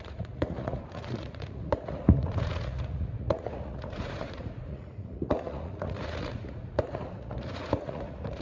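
Distant fireworks display: a dozen or so bangs at uneven intervals, the loudest about two seconds in. Several bangs are followed by a short crackling hiss.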